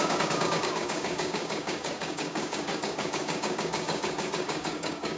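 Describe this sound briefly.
CNY E900 computerised embroidery machine stitching a design, its needle bar running in a fast, steady rapid-fire rhythm.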